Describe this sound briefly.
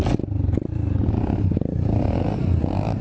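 Apollo 125cc dirt bike's small single-cylinder four-stroke engine running close by.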